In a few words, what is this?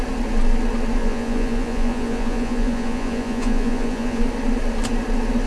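drill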